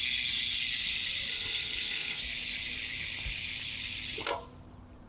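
Rear freehub of an Entity WR500 road wheel buzzing as the wheel coasts freely; the buzz fades slowly as the wheel spins down. It ends with one sharp click about four and a half seconds in.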